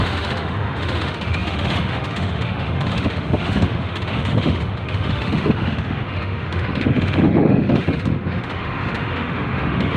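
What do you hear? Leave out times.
Steady road and engine noise heard from inside a moving car.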